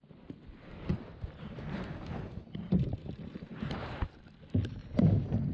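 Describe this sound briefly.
Paddling a Tucktec folding kayak toward shore: paddle strokes splash and knock against the plastic hull, with scattered sharp knocks.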